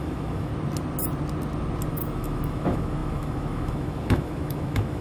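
A handful of sharp, scattered clicks and ticks from a small screwdriver and side-cutter pliers working a tiny screw in a small plastic gear assembly, over a steady low hum.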